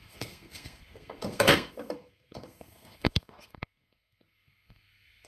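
Handling noise of hands and cables being moved around a small audio amplifier, with a couple of sharp clicks about three seconds in as RCA plugs are pushed into its input jacks.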